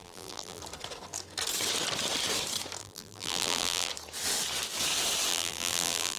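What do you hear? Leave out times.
Paper takeout bag rustling and crinkling as it is handled.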